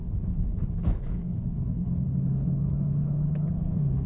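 In-cabin sound of a BMW 335i's twin-turbo inline-six pulling the car along, over a steady road rumble. The engine note grows stronger and holds steady from about two seconds in, with a brief knock about a second in.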